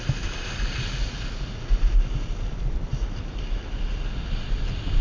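Skis hissing and scraping over packed snow, with wind rumbling on the microphone.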